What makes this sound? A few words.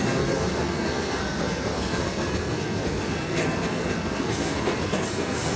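freight train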